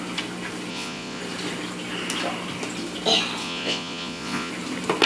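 A room with a faint steady hum, a few soft small sounds, then one sharp slap on a wooden tabletop near the end.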